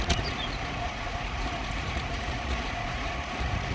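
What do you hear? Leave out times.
Wind and road rumble on a bicycle-mounted action camera while riding, with a faint constant whine over it and a few sharp clicks and knocks from the bike.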